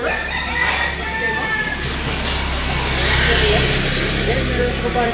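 A rooster crowing near the start, followed by a motorcycle engine running close by, loudest about three and a half seconds in.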